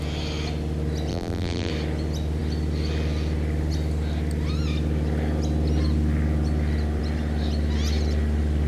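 Birds chirping and calling in short repeated phrases over a steady low hum.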